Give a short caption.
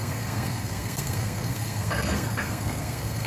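Banana spring rolls frying in hot oil in a pan, sizzling steadily. Scattered sharp clicks and taps come from the spatula and tongs against the pan as the rolls are lifted out.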